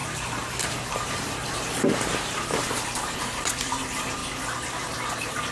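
Three light clicks of K'NEX plastic parts being handled, about half a second in, about two seconds in (the loudest) and about three and a half seconds in, over a faint steady low hum.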